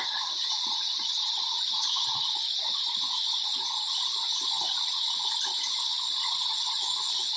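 Small waterfall splashing steadily into a rock pool, a continuous rush of water that grows slowly louder.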